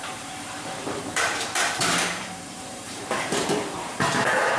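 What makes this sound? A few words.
steel pans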